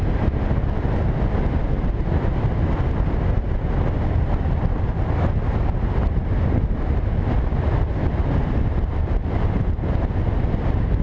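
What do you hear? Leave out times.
Suzuki Boulevard cruiser motorcycle running steadily at road speed, with heavy wind rushing over the microphone.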